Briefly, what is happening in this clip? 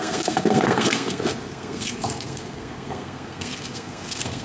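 Hands handling a MacBook Air's plastic power adapter and its braided charging cable.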